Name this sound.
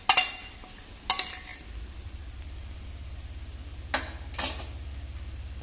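cooking utensils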